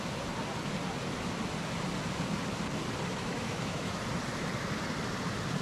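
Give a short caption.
Waterfall rushing steadily, growing gradually louder.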